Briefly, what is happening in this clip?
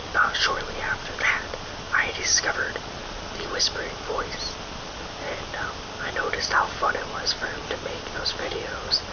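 A person whispering in short phrases with brief pauses, the speech breathy and unvoiced, with crisp hissing 's' sounds.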